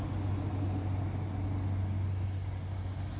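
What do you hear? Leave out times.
State police helicopter flying low past.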